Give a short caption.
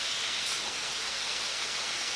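Concrete mixer truck running while wet concrete pours down its chute into the slab form: a steady rushing hiss over a constant low engine hum.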